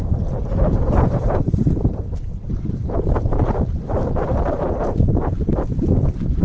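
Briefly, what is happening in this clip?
Wind buffeting the microphone.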